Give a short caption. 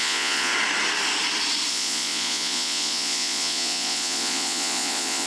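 Eurocopter EC135 air-ambulance helicopter's twin turbine engines running steadily on the ground, a high whine and hiss that holds level while it waits on the helipad before takeoff.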